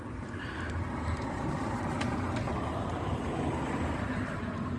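A car engine running steadily, a low hum with road noise, with two light clicks a little after two seconds in.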